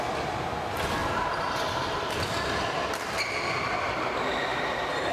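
Badminton play in a large sports hall: a few sharp knocks of rackets and shuttlecock and footfalls on the wooden court, over a steady background hum, with hall echo.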